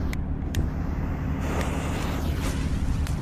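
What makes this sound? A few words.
lighter and fuse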